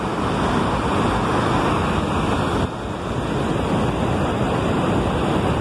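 Steady rushing of a river cascade, water pouring over rock ledges, with a slight dip in level about halfway through.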